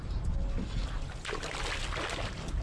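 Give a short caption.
Wind buffeting the microphone with a steady low rumble while a bass angler handles his rod and reel.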